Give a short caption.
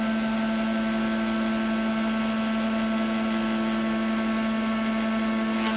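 Small spindle moulder running with a steady hum, its cutter biting into an oak frame piece to cut a stopped rebate.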